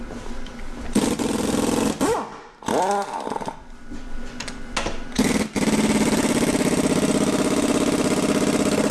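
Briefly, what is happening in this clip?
Pneumatic impact wrench hammering on the cylinder-head bolts of a Volvo T6 straight-six engine.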